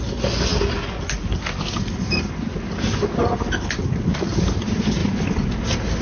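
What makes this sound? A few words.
pruning scissors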